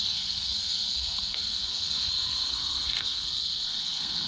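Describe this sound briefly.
A steady, high-pitched chorus of insects droning without a break.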